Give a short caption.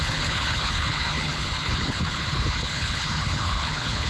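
Steady, loud hiss of gas venting at a rocket launch site's propellant tank farm, with a low rumble underneath.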